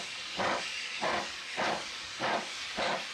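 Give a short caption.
Steam locomotive working hard.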